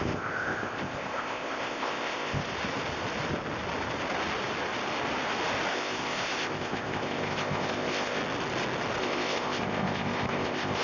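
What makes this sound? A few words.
wind noise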